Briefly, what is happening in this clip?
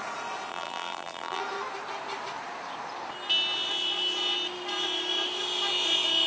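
Passing vehicles sounding their horns one after another, truck air horns among them.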